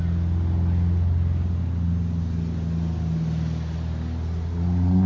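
Road traffic: car engines running close by with a steady low hum, one rising in pitch near the end as it accelerates.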